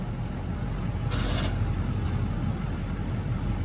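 A heavy engine running steadily with a low rumble, with a short hiss about one and a half seconds in.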